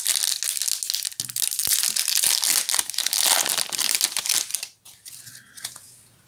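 A foil Magic: The Gathering booster pack wrapper being torn open and crinkled by hand: a dense crackling rustle that stops about five seconds in.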